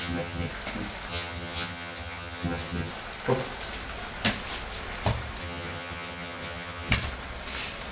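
Bare feet scuffing and padding on a terrazzo floor: a dozen or so soft, irregular brushing scuffs and light taps.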